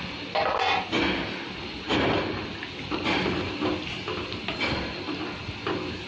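Wooden spatula stirring a watery chicken curry in a metal pot, scraping and knocking against the pot in irregular strokes, loudest about half a second in.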